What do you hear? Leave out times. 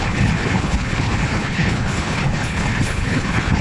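Passenger train coach running at speed on the rails, heard from inside at an open window.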